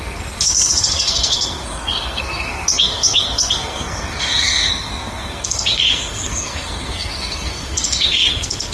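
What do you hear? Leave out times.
Birds chirping: many short, high calls and quick downward-sweeping chirps repeating throughout.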